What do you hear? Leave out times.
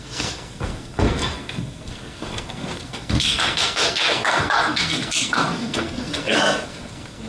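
Knocks and thuds of actors moving about a stage set, a few separate ones first.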